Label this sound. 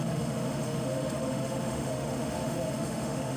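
frying pan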